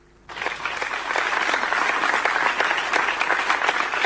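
Applause from many people clapping together, starting suddenly about half a second in.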